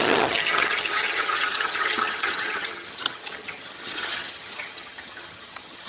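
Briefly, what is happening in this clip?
Engine oil pouring and trickling out of the Zontes U1 125's engine as the filter cover is opened, splashing onto paper towels.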